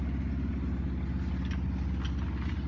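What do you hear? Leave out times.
A sailboat's inboard engine runs steadily while motoring with the sails down. It gives an even low drone, with a few brief clicks or knocks over it.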